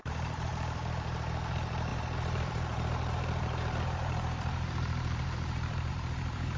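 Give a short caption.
An engine running steadily at idle, with a low, even pitch.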